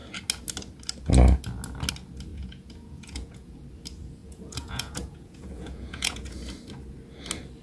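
Light plastic clicks and taps as fingers handle and fit the wheel-lift arm on a 1:50 scale model tow truck, with a dull bump about a second in.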